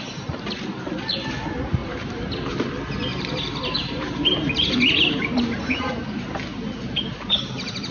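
Birds chirping: short, high chirps throughout, with a quick burst about halfway through and a busier, louder run of chirps near the end.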